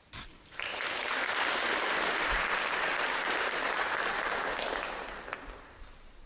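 Audience applauding, the clapping swelling in about a second in and dying away near the end.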